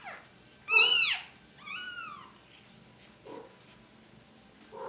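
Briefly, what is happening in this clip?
Newborn Bengal kitten mewing: four high-pitched cries that rise and fall, the third the loudest.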